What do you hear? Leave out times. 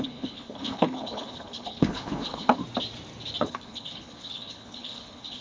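A steady, high-pitched insect chorus, with irregular knocks and splashes from a canoe paddle striking the hull and dipping in the water as the canoe is turned.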